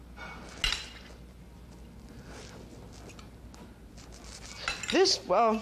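A single sharp clink of a fork against a serving plate about a second in, then soft sounds of food being shifted on the plate.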